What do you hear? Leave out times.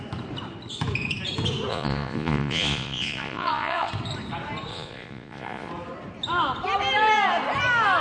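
Basketball game on a hardwood gym floor: the ball bouncing repeatedly as it is dribbled, with sharp footfalls and indistinct shouting from players and spectators, all echoing in a large hall.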